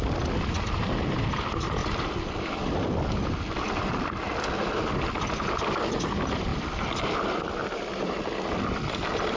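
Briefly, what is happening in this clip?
Mountain bike riding a dirt trail at speed: steady tyre roar and wind buffeting the microphone, broken by many small clatters and knocks from the bike over rough ground.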